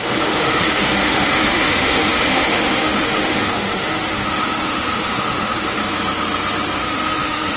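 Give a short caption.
Sawmill band saw running steadily and cutting acacia logs into slabs.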